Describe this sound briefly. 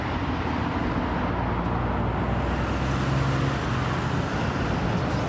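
Steady road traffic of cars, a van and diesel lorries passing.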